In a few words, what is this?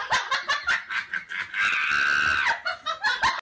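laughter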